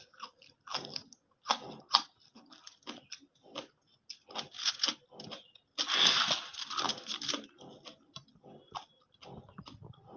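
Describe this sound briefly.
Close-miked eating sounds: crisp crunching and chewing in runs of rapid crackly crunches.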